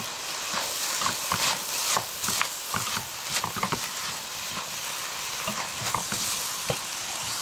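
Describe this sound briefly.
Stir-fried beef noodles sizzling in a frying pan while a wooden spatula and chopsticks toss them.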